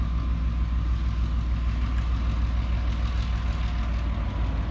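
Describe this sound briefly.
TasRail DQ-class diesel locomotive 2009 approaching with a cement train, its engine running with a steady low drone that grows louder as it nears.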